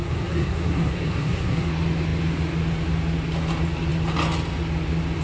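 Steady low mechanical hum under an even hiss of hot oil sizzling as fried pakoras are scooped out of a steel kadhai with a perforated spatula. Two light metal clinks come a little before and after four seconds in, as the spatula meets the steel plate.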